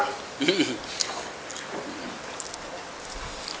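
A man's voice groaning briefly in pain, twice, the second fainter, as a sore body is pressed during treatment.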